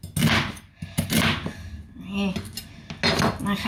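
Chef's knife chopping through crispy pork belly onto a plastic cutting board: two crunchy cuts about a second apart.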